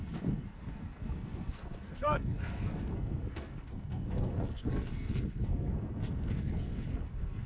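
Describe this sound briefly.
Wind buffeting the microphone on open water, a heavy rumbling noise with irregular gusts, over choppy sea lapping around a drifting jet ski.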